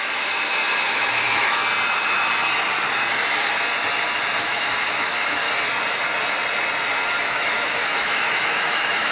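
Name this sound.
heat gun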